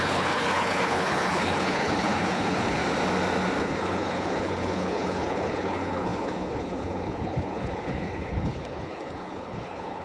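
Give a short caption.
Northern Ireland Railways Class 3000 diesel multiple unit running past close by, its underfloor diesel engines humming and its wheels running on the rails.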